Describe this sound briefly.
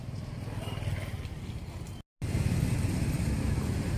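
Busy market-street ambience: a steady low rumble of passing motorbike and street traffic.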